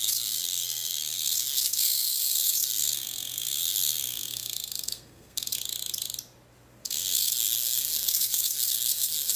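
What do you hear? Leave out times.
High-voltage spark gap arcing continuously between rounded metal rod electrodes: a rapid, high-pitched crackling buzz, with a magnet's field bending the arc beside the gap.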